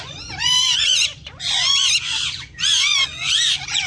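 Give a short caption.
Pet parrots, Indian ringneck parakeets with cockatiels, calling in runs of short, high squawks and chirps.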